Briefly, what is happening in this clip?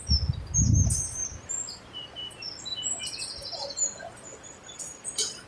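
Small birds chirping, with short high notes, quick glides and a rapid trill.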